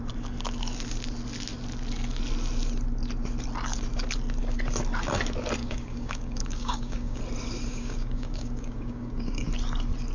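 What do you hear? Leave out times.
Crunchy bites and chewing of a Korean corn dog, many small crisp crackles spread through.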